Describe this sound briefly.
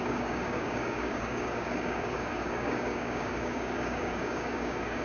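Onboard running sound of a Meitetsu 6500 series electric train in motor car Mo 6461: a steady rumble of wheels and running gear with a constant hum, at an even cruising speed.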